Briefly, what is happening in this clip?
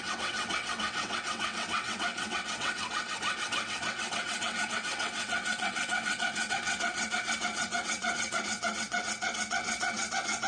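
Coping saw cutting razor-scale blank material clamped in a vise, in quick, even back-and-forth strokes.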